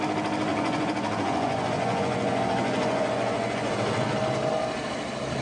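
Bridgeport-style milling machine cutting a groove with a carbide insert cutter: a steady cutting noise with a ringing tone over it that fades and returns. The ringing is chatter, a sign of the mill's limited rigidity at this depth of cut.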